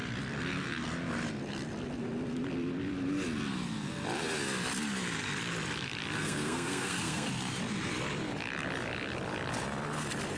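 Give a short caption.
Several motocross dirt bike engines racing on the track, revving up and dropping back again and again as they shift and throttle, their sounds overlapping.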